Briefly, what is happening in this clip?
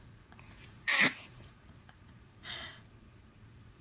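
A tired baby fussing.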